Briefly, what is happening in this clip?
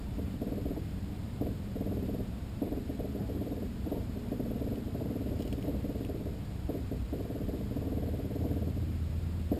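A low, steady mechanical hum made of several tones.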